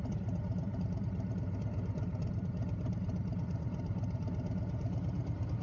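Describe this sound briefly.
Harley-Davidson FXDR 114's Milwaukee-Eight 114 V-twin running steadily at low speed, heard close up from a camera mounted on the bike.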